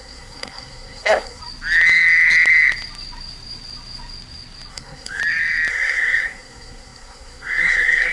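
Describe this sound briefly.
Frogs trilling.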